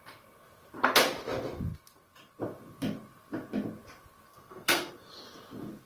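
Handling noise from multimeter probes and leads moved around the oven's element terminals and sheet-metal housing: a scraping clatter about half a second in, a series of light knocks, and a sharp click about four and a half seconds in.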